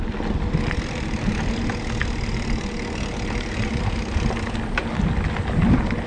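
Specialized Chisel hardtail mountain bike ridden over a dirt trail: a steady rumble of tyres and wind on the chest-mounted camera, with scattered clicks and rattles from the bike and a louder knock near the end.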